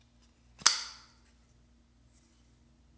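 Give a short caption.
Vosteed Nightshade folding knife worked by hand: a string of sharp metallic clicks and snaps as the blade is swung open to lock and folded shut again. Three snaps stand out as much louder, each with a brief ring, and one duller thump falls between them.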